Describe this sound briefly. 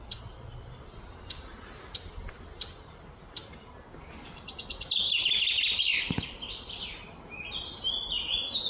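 A songbird singing.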